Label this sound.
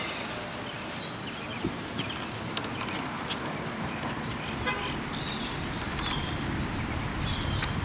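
ambient noise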